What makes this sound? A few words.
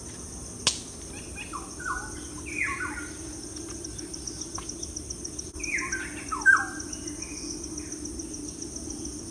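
birds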